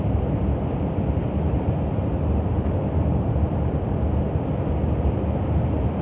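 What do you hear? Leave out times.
Steady cabin noise of an airliner on its approach to landing: an even low rumble of engines and rushing air, heard from inside the cabin.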